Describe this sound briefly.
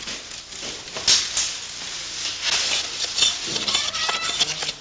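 Knife shaving and scraping bamboo strips for basket weaving.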